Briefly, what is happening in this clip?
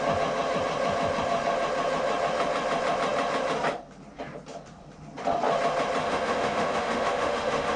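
Electric domestic sewing machine stitching a seam at a fast, even rate, in several runs separated by short pauses.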